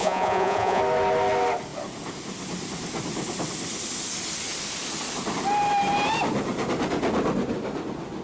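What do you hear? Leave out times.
Steam locomotive working a train uphill and passing close by, its exhaust and running gear making a steady rushing noise that grows louder as it comes level.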